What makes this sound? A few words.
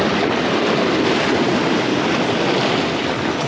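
surf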